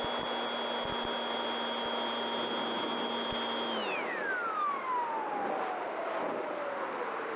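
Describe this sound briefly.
Bixler foam plane's brushless electric motor and pusher propeller, heard from its onboard camera through wind rush.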